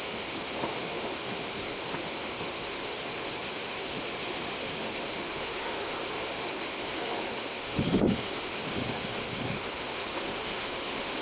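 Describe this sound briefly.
Cicadas buzzing in a steady, high-pitched chorus.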